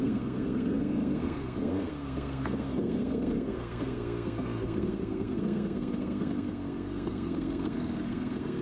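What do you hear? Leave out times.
Dirt bike engine running under constantly changing throttle, its revs rising and falling.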